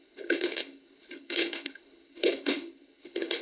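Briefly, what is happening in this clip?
Close-up biting and crunching.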